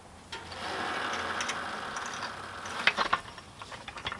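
Arcan hydraulic floor jack being let down under a car: a steady hiss from the opened release valve as the load comes off, a few clicks around three seconds in, and a louder hiss starting near the end.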